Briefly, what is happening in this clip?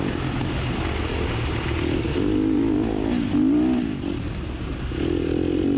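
A vehicle engine running continuously under a rider's control, revving up and down again and again over a low rumble.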